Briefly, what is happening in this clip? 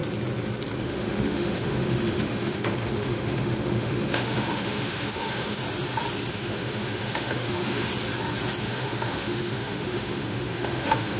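Shell pasta and vegetables sizzling in a nonstick frying pan while a steel spatula stirs and scrapes through them, with a few sharp clicks of the spatula on the pan, over a steady low hum.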